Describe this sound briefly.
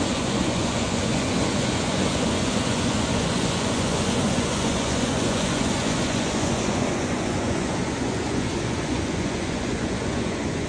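Rushing water of a mountain stream and waterfall cascading over rocks.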